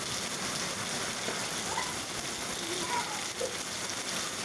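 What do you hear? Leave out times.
Heavy rain falling steadily onto a flooded concrete yard, a constant hiss of drops on water and pavement.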